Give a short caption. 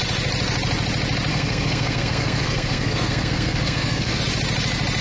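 Engine-driven table circular saw running steadily while a wooden plank is ripped lengthwise through the spinning blade. The engine's rapid, even pulse is the loudest part, with the blade and cut adding a steady hiss above it.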